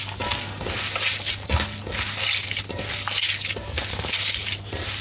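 Bare hands kneading raw gyoza filling of ground meat and chopped cabbage in a stainless steel bowl: wet squishing in an uneven rhythm, about two squelches a second.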